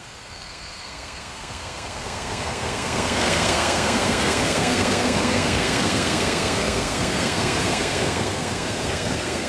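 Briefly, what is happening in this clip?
An EN57 electric multiple unit approaches and runs past on the rails.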